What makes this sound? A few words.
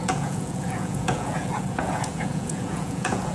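frying garlic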